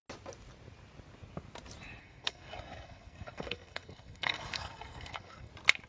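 Scattered light clicks and knocks, one sharper knock about five and a half seconds in, with a short rustle around four and a half seconds in; the sound starts after half a second of silence.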